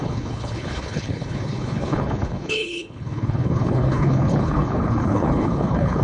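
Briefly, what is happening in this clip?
Royal Enfield Bullet's single-cylinder engine running steadily under way, with vehicle horns honking in the surrounding traffic.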